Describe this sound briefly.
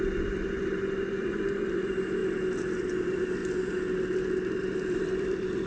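3D-printed RC excavator's electric drive motors and gearboxes whining steadily as it crawls and works on gravel, with small crackles and scrapes of stones under the tracks.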